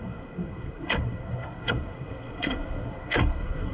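Toyota Hiace's steering-column control stalk clicking: five light, sharp clicks about three-quarters of a second apart, the 'classic Toyota click' of its controls.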